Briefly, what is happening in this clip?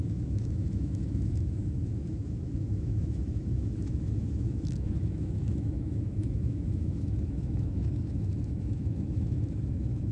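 Airliner cabin noise: the steady, loud low rumble of jet engines and airflow heard from a window seat in flight.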